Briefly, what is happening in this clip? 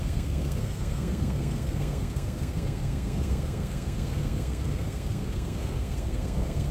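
Heavy rain falling steadily, picked up by a mobile phone's microphone, with a constant low rumble under the hiss.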